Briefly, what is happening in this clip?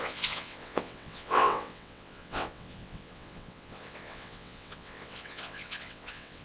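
Metal climbing gear clinking: carabiners and quickdraws on a harness rattling in light, scattered jingles as a lead climber moves and clips the rope.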